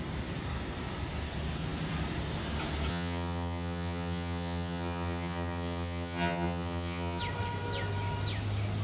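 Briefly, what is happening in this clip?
Street ambience: steady traffic rumble.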